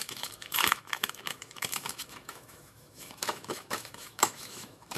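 Foil wrapper of a Pokémon trading card booster pack crinkling as the cards are slid out and flicked through by hand, a string of short rustles and clicks that thins out toward the end.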